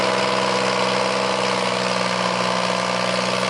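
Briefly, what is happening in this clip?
Engine of heavy pipeline construction machinery running steadily at constant speed.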